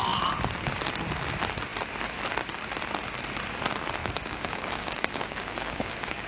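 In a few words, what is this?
dog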